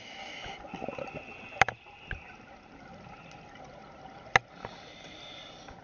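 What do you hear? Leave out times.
Scuba diver breathing through a regulator underwater: a hiss on each inhalation.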